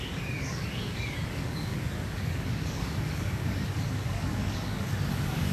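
Motorbike and car traffic passing on a city street, a steady low rumble, with a few short bird chirps scattered over it.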